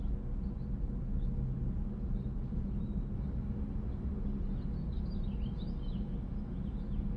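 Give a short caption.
Three short bouts of faint bird chirping over a steady low rumble and hum.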